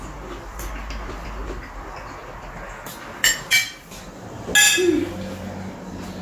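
Cutlery clinking against plates and jars during a meal: a few sharp clinks that ring briefly, two close together about three and a half seconds in and a louder one near five seconds, over low room noise.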